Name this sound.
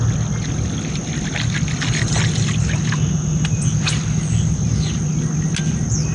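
trolling motor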